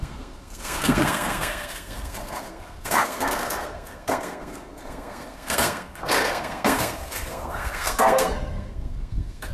Sound effects > Objects / House appliances
Junkyard Foley and FX Percs (Metal, Clanks, Scrapes, Bangs, Scrap, and Machines) 199
Ambience, Clank, Environment, Junkyard, Machine, Perc, Percussion, rubbish, scrape, Smash, trash, waste